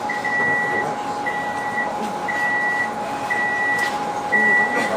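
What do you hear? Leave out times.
Door-closing warning of a Lastochka electric train.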